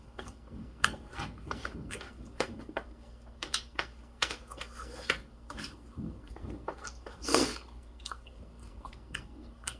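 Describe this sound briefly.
A person chewing and crunching stir-fried pork cartilage.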